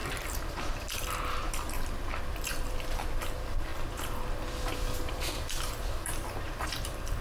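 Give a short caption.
A person chewing food close to the microphone: irregular wet mouth clicks and smacks.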